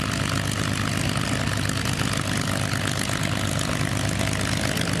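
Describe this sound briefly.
P-51 Mustang's Merlin V12 piston engine running steadily at idle, its propeller turning.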